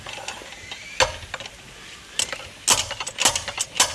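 Logosol Smart Splitter's drop weight striking the blade head: one sharp metallic clank about a second in, then a run of clanks about twice a second near the end as small pieces of wood are split fine.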